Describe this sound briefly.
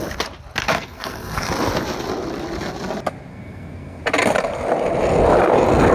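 Skateboard wheels rolling over concrete and asphalt, with sharp clacks of the board being popped and landed several times.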